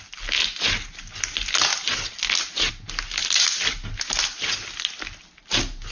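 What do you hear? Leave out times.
Hands kneading and poking a large mound of glitter slime: a fast run of sticky clicks, pops and squishes as the slime is pressed and pulled apart.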